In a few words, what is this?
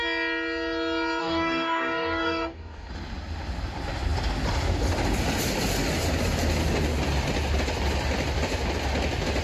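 passenger train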